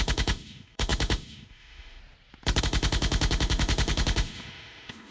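Bursts of automatic machine-gun fire: two short bursts, then a longer burst of nearly two seconds at about a dozen rounds a second, each trailing off in echo.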